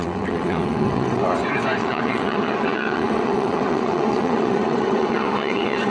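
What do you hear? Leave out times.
Steady engine and road noise of a moving car, heard from inside the cabin, with indistinct voices under it.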